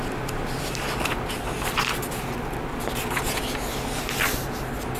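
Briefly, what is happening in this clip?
Marker pen writing on a whiteboard.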